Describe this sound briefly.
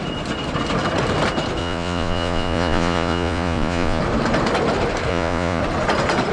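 Miniature-railway steam locomotive and train.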